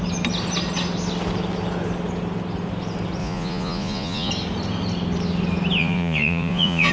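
Small birds chirping and singing, sparse at first and more often from about five and a half seconds in, over a low steady hum. A few faint knocks come from the cleaning rod working in the shotgun barrel.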